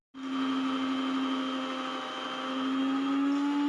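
Electric mixer grinder with a stainless-steel jar running steadily, blending pomegranate seeds with added water into juice. The sound cuts out for a moment just after the start, then the motor hum runs on with its pitch rising slightly.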